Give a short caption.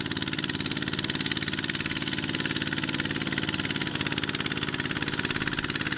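Single-cylinder diesel engine of a two-wheel walking tractor running steadily while it hauls a trailer of rice sacks through deep paddy mud. Its note shifts abruptly a few times.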